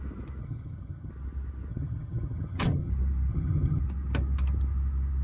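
Mercedes-AMG G65's rear swing-out door slammed shut about two and a half seconds in, followed by a few sharp clicks of its handle and latch as it is opened again. A steady low rumble runs underneath.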